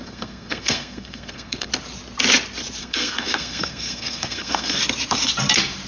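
A plastic CD jewel case and its paper booklet being handled: a few sharp plastic clicks, about a second in, near the middle and near the end, with short paper rustles between them.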